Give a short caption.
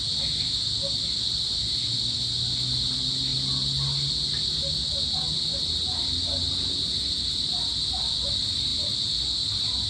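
Evening insect chorus: a steady, unbroken high-pitched trill, with scattered short chirps and a faint low hum underneath.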